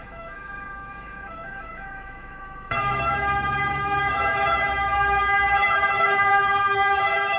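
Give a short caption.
Traffic noise with a faint siren.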